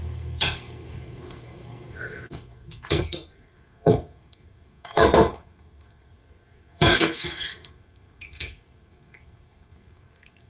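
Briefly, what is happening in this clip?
Metal spoon clinking and scraping against the pot, plate and bowl as curry is served: a handful of separate short clinks and scrapes with pauses between.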